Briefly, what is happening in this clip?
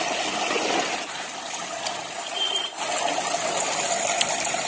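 Water gushing out of an electric geyser's tank through its open heating-element port as the tank is tipped over, splashing steadily onto a wet concrete floor.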